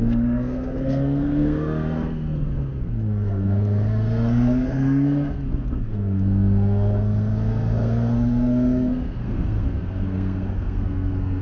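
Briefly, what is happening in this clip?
Subaru WRX's turbocharged flat-four, with a Tomei cat-back exhaust and Invidia downpipe, heard from inside the cabin.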